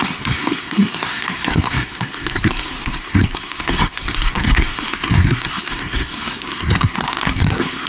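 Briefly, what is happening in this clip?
A knife blade shaving curls off a split stick of wood, heard as irregular scraping strokes and sharp clicks.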